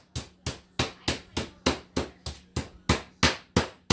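Meat tenderizer mallet pounding a butterflied beef London broil through wax paper on a plastic cutting board, about three quick, even blows a second. The meat is being flattened to about a quarter inch thick.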